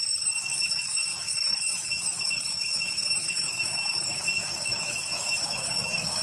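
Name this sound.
high whine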